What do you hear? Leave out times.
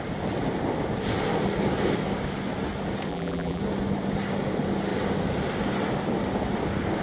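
Waves breaking and washing on a shingle beach, with wind buffeting the microphone.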